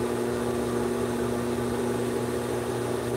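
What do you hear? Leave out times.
Steady low electrical hum, a few unchanging tones over a faint hiss.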